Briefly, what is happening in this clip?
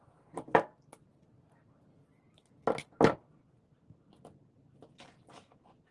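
Handling noise from small plastic and metal vape parts: short clicks and knocks as they are fiddled with and set down on a wooden workbench.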